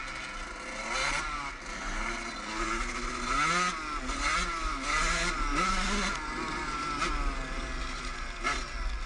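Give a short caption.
Suzuki enduro dirt bike engine heard from on board, revving up and down as the bike rides a rough dirt track.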